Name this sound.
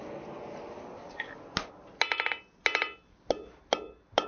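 anvil hammering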